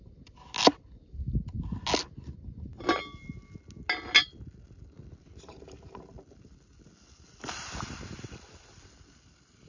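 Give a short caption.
A heavy cleaver chopping carrots on a wooden cutting board.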